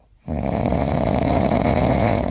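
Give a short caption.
Sleeping puppy snoring.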